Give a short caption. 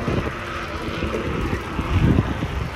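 Wind buffeting the microphone of a phone filming from a moving bicycle, in irregular low gusts over a steady rushing hiss.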